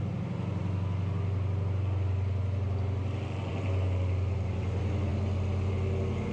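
2014 Dodge Charger R/T's 5.7 L HEMI V8 idling steadily just after a remote start. It is the sign that the remote start now works with the hood closed, since the new hood latch reads the hood as shut.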